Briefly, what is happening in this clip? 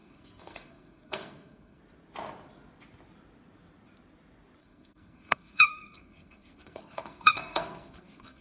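Capuchin monkey giving a few short, high, squeaky calls that fall in pitch, mixed with sharp knocks and rattles of its metal wire cage as it grabs at a plush toy through the bars.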